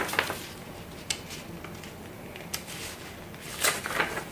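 A folded paper warranty leaflet rustling and crinkling as it is handled and unfolded, in short crackles a few times, with a cluster near the end.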